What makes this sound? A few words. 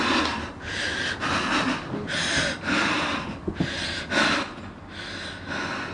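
breathing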